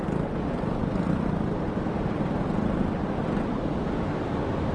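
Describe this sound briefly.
Ocean surf heard as a steady low roar, without separate wave crashes standing out.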